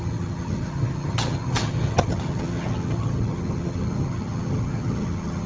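Room tone with a steady low hum, like a fan or appliance running, and a few light clicks between about one and two seconds in.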